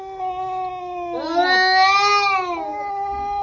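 Two cats yowling at each other in a standoff. One long, low, steady yowl runs throughout, and a second, higher wail swells up and falls away over it in the middle.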